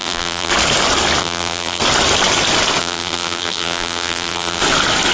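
Fish curry bubbling at a steady simmer in a nonstick pan, an even watery hiss, with a couple of faint ticks a little before four seconds in.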